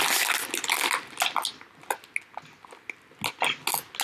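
Foil biscuit packet crinkling and crackling as it is pulled open by hand: a dense run of crackles in the first second, then scattered crinkles and clicks.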